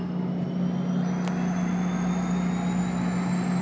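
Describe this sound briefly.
Diesel locomotive engine throttling up.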